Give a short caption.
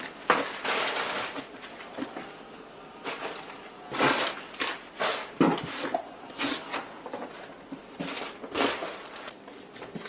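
Plastic bags and wrapping crinkling and rustling as items are handled and pulled out of a cardboard box, in irregular bursts with sharper crackles.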